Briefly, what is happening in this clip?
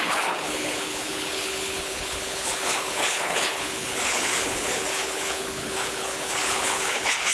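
Two-motor MetroVac car dryer running with both motors on: a loud, steady rush of air from its hose as it blows water off a car's paint.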